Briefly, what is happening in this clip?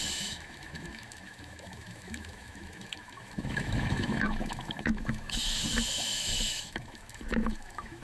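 Scuba diver breathing through a regulator underwater.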